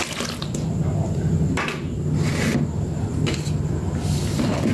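Soaked soap and a sponge being squeezed and squished in thick lather by gloved hands in a steel bowl: wet squelching and foam crackle in bursts, one every second or so.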